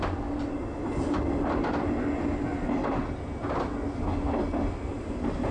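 JR 201 series electric train running over rail joints and pointwork, heard from the cab. Irregular wheel clacks come over a steady low hum.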